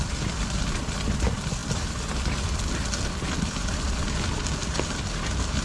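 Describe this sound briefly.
Wheelchair wheels rolling over a gravel path: a steady crunching noise with many small irregular crackles.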